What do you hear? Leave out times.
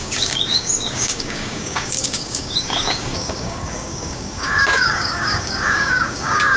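Soft clicks and snaps of wild mushrooms being peeled and broken apart by hand, over a steady high-pitched insect drone.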